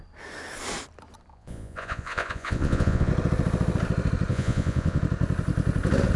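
1973 Honda CB450 parallel-twin engine being started: it turns over and catches about two and a half seconds in, then idles steadily with an even, rapid beat.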